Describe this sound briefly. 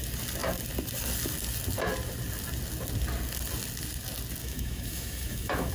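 Meat and vegetables sizzling faintly on the wire grill of a small charcoal BBQ stove, with scattered sharp pops and clicks.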